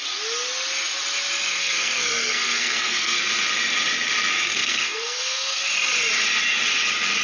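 Handheld electric grinder starting up abruptly and cutting into the welded steel case of a transformer, sparks flying. The motor whine rises and falls in pitch three times as the disc works the weld.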